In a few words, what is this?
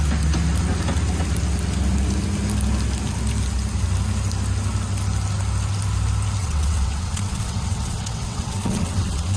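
plow truck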